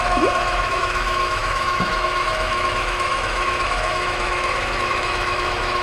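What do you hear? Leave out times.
Electric chain hoist running as it lowers a gas cylinder: a steady motor hum with a gear whine that starts abruptly and runs without a break.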